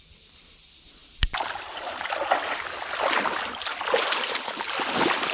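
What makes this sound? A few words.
water splashing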